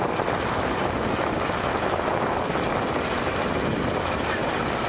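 Small motorboat's engine running steadily.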